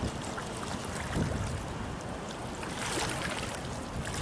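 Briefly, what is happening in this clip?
Pool water splashing and churning as a swimmer does breaststroke frog kicks in a glide, over a steady wash of water noise.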